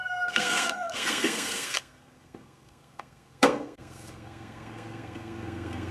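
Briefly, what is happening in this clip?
Cordless drill-driver backing rusty screws out of a microwave's metal casing.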